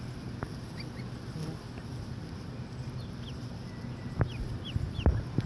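Goslings and ducklings peeping, scattered short high peeps that fall in pitch, over a steady low rumble. Two sharp clicks about four and five seconds in are the loudest sounds.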